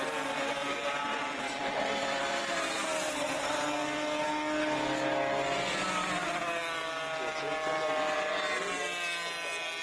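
Several classic racing motorcycles go through a corner together, their engines overlapping. Their pitch falls and then rises again as they pass, with one engine climbing in pitch near the end.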